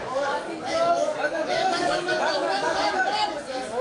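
Several voices talking over one another: steady crowd chatter with no single clear speaker.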